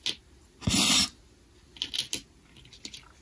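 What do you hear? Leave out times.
Scattered light clicks and taps of cardboard wargame counters being handled on a game map.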